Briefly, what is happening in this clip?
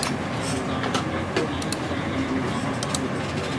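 Scattered light clicks of a computer mouse and keyboard at a desk.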